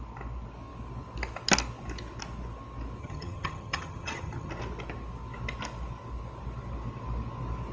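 Scattered light clicks and taps of small objects being handled, with one sharper click about two seconds in, over a faint steady hum.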